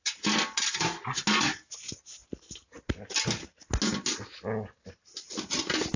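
A dog scuffling and growling in short irregular bursts inside a wire-mesh cage, with a few sharp knocks of something hitting the cage or its metal bowl.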